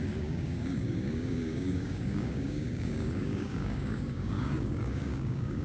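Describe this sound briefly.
Motocross dirt bikes racing past, their engines revving up and falling off as riders throttle through the turns and jumps.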